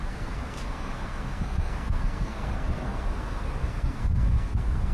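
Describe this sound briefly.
Wind buffeting the camera microphone in irregular low rumbles over a steady hiss, with a few faint knocks.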